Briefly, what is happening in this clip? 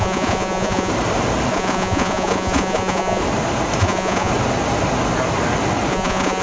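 Steady roar of engines and rushing air from a large military aircraft in flight during aerial refueling.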